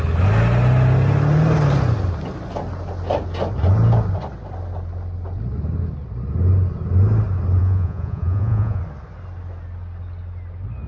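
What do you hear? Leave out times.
Cat 259D skid steer's diesel engine running, revving up and back down several times.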